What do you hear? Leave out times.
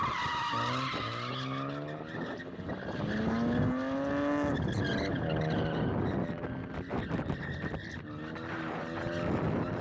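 BMW drift car engine revving hard in repeated climbs, each cutting back sharply as the driver shifts or lifts, while the rear tyres screech and slide on the concrete.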